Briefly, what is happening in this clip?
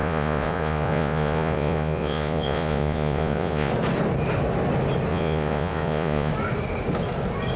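Subway train running over the Williamsburg Bridge tracks, heard from on board: a loud, steady rumble and rattle of wheels on rail with no pause.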